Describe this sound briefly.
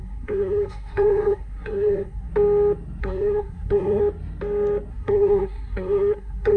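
Ambir nScan 690gt ID card scanner's feed motor running a cleaning card through its cleaning cycle, a steady pitched whine.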